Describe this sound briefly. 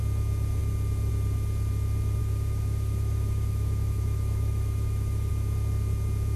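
Lycoming IO-360 four-cylinder, fuel-injected aircraft engine idling after a start, heard from inside the cockpit as a steady low drone, with a thin steady whine above it.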